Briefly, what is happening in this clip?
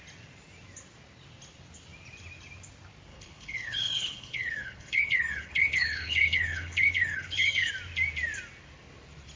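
A songbird singing bouts of clear, falling whistled notes, several in quick succession.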